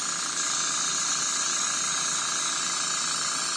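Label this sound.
airbrush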